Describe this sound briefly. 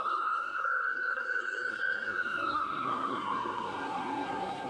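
An emergency-vehicle siren wailing.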